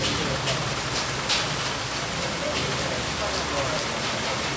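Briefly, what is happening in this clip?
Steady rain falling on a wet paved street.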